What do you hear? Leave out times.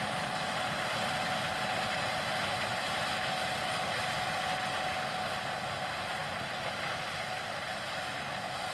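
AGCO Gleaner S77 combine running under load while harvesting corn: a steady drone of engine and threshing machinery with a high whine through it. It slowly fades as the combine moves away.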